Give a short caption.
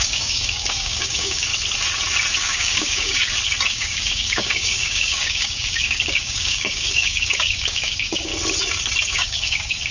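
Pieces of rohu fish frying in hot oil in a kadai. A loud, steady sizzle starts suddenly.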